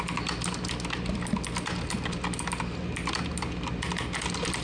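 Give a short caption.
Motospeed CK61 mechanical keyboard with blue switches clicking in rapid, irregular bursts as keys are hammered during gaming.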